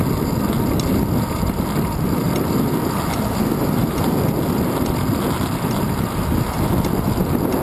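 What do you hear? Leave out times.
Wind buffeting the microphone of a handlebar-mounted GoPro on a moving bicycle, mixed with tyre and road rumble.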